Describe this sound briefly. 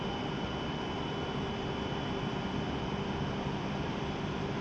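W7 series Shinkansen train standing at the platform with its onboard equipment humming steadily.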